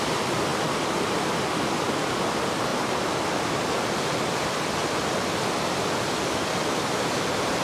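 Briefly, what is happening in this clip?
Whitewater rapids on a rocky river rushing steadily: a loud, even noise of churning water.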